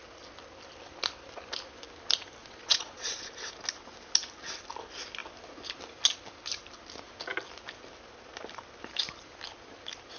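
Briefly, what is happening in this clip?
Close-miked eating: a person biting and chewing food.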